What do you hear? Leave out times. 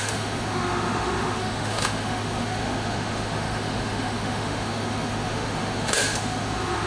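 TIG welding torch making short tack welds on steel grate bars.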